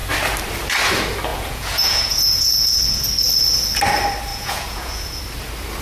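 Wall toggle switch clicking about a second in, with a second click about four seconds in. From about two seconds in, a steady high-pitched whine runs for roughly three seconds and then fades.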